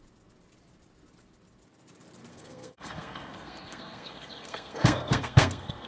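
Fist knocking on a door, a quick run of about four knocks about five seconds in, over a steady background hiss.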